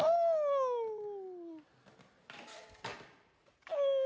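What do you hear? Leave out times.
Skateboard wheels rolling on concrete with scattered clicks.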